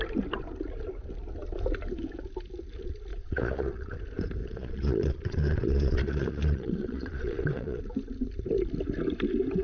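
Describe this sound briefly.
Water sloshing and gurgling against a GoPro as it goes from the surface to underwater, muffled and heavy in the low end, with frequent sudden splashes and bubble bursts from the swimmer's movements.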